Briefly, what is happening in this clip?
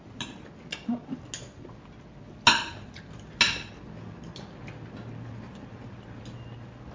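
Metal spoons and forks clinking and scraping against plates during a meal: a scattering of short clinks.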